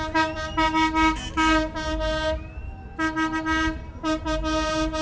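A horn honking in a run of short blasts on one steady pitch, about six toots, with a rising whoop about half a second in and another near two and a half seconds in. Low wind and street rumble lie beneath.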